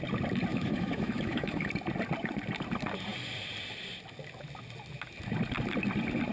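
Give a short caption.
Scuba diver breathing through a regulator underwater.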